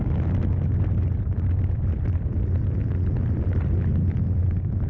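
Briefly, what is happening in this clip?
Electric Carbon-Z Cessna 150 RC model plane in flight, its brushless motor and propeller giving a steady low drone under a loud, rough rumble.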